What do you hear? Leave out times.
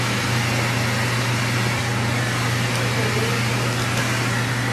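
A steady low machine hum with an even hiss, unchanging throughout.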